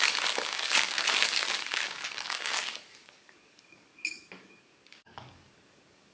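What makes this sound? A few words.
plastic wrapper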